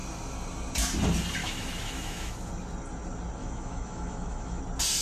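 Stainless-steel toilet on a Metro-North M7 railcar flushing: a sudden loud whoosh about a second in that lasts about a second and a half, then a second hiss of rushing air or water starting near the end. Under it runs the train car's steady low rumble.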